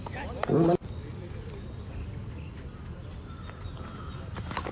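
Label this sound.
cricket bat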